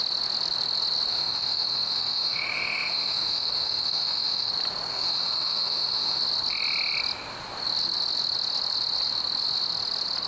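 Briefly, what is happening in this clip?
A chorus of frogs and insects: a steady high-pitched trill.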